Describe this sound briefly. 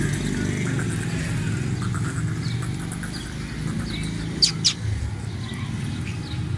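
Goats bleating a few times over a low steady rumble.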